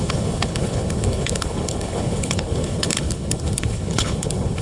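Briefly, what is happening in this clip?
Log fire burning in a fireplace: a steady low rumble of flames with scattered sharp crackles and pops.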